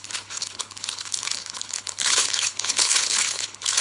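Small clear plastic bags of diamond-painting drills crinkling as they are handled, in irregular crackles that grow louder about halfway through and again near the end.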